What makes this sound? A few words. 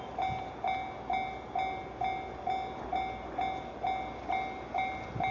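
level crossing bell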